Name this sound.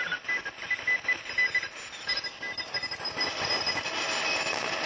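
shortwave radio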